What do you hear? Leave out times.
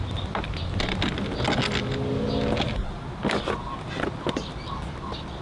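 Handling noises from refitting a Yamaha Vino 125's plastic battery cover and floorboard parts: a string of sharp plastic clicks and knocks over a low steady hum.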